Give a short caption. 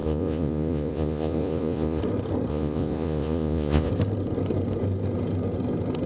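Wind and road noise on a bicycle-mounted action camera while riding, a steady low rumble with a few sharp knocks from bumps in the road.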